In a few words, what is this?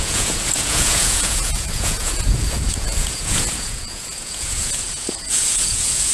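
wind noise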